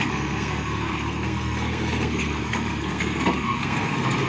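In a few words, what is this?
truck engine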